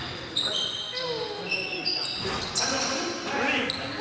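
Live basketball play in an echoing gym: sneakers squeaking in short, high squeals on the hardwood floor, with the ball bouncing and players' voices calling out.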